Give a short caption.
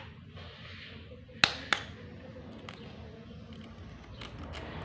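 Eggs cracked against a steel knife blade over a bowl of batter: a few sharp taps of shell on metal.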